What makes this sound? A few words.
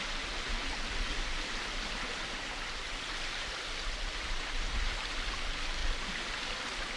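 river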